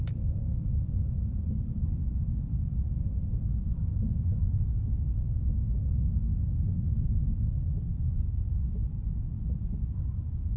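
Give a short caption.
Steady low rumble of outdoor background noise.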